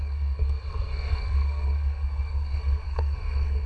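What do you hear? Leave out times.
Wind buffeting the microphone of a helmet- or bike-mounted action camera as a mountain bike rolls down a stone-paved path. It makes a steady low rumble, with small rattles and clicks from the bike running over the paving stones.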